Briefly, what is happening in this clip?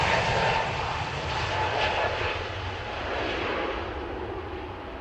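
Airbus A321neo's twin turbofan engines at take-off power during the take-off roll and lift-off.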